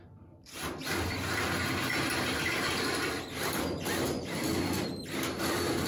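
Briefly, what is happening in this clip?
Cordless drill boring holes through the sheet-metal door sill reinforcement bracket.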